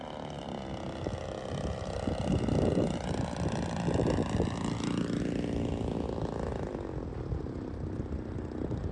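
Radio-controlled model airplane's engine running in flight, its pitch wavering and shifting as it comes around. It is loudest a few seconds in, with some low rumbling, then fades away.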